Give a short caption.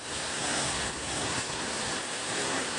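Heavy tropical rain pouring onto a wet paved road, a dense steady hiss.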